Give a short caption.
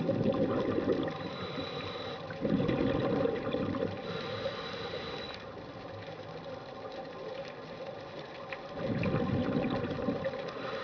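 Scuba diver breathing through a regulator underwater.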